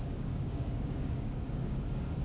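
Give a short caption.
Cab noise of a Dodge Ram 1500 with the 5.7 HEMI V8 at motorway speed: a steady low drone of engine, tyres and wind as the truck slowly gains speed.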